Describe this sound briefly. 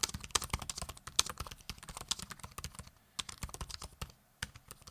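Typing on the 2024 Surface Laptop 7th Gen's keyboard, close to the microphone.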